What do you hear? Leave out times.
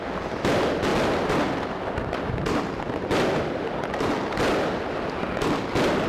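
A professional fireworks display heard at close range from the firing site.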